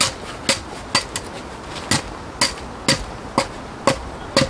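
Short-handled axe chopping into the foot of an upright log: about ten sharp blows, roughly two a second, with a short pause about one and a half seconds in.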